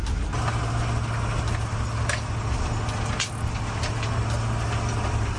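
Converted school-bus motorhome driving, its engine and road noise making a loud steady low rumble, with a few sharp knocks along the way.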